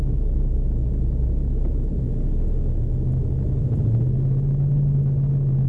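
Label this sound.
car engine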